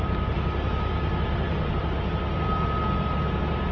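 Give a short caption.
Class 66 diesel locomotive running with a steady low drone and a faint high whine as it moves slowly away.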